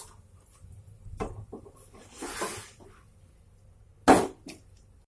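Knocks and clatter of a nonstick tawa on a gas stove as the paratha is flipped, the loudest a single sharp knock about four seconds in, over faint sizzling of ghee. The sound cuts off abruptly just before the end.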